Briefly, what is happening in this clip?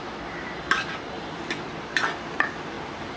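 Metal spatula clinking and scraping on a flat griddle while food is tossed and mixed in gravy.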